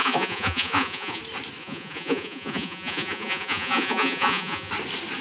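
Police drug-detection dog sniffing rapidly and panting as it searches students' backpacks.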